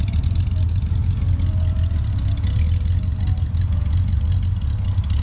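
Small-block Chevrolet V8 in a 1947 Jeep Willys CJ2A idling with a steady low rumble.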